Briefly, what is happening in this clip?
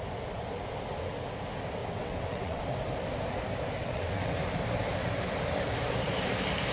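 Model railway trains running on the layout.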